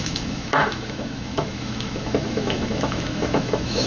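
Small handling noises of tools on a tabletop: a quick run of tiny ratchet-like clicks at the start, one sharp click just under a second in, then faint scattered taps.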